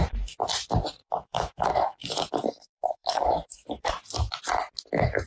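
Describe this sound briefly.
Small poodle eating crunchy food, a quick irregular run of crisp crunches and bites as it chews.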